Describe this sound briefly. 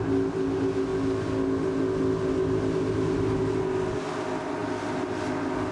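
Motorboat's twin outboard engines running steadily.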